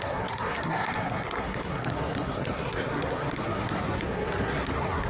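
Outdoor city plaza ambience: background voices of passers-by over a steady street wash, with scattered sharp clicks and taps.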